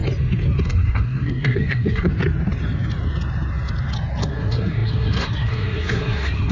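Light plastic clicks and scraping as push-pin clips are pressed back into a car's plastic wheel-well liner, mostly in the first few seconds, over a steady low outdoor rumble; a faint steady tone comes in near the end.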